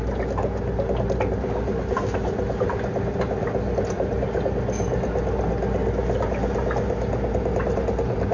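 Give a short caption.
Plastic gravity pet water dispenser filling its bowl: water running steadily out of the upturned bottle, with air bubbling up into the bottle as it drains.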